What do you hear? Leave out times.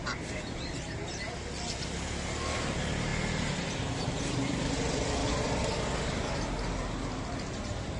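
Many caged birds calling and chirping.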